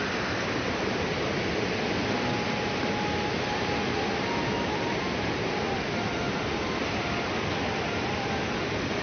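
Steady rushing of a river running high and muddy with rain from upstream, an even unbroken noise.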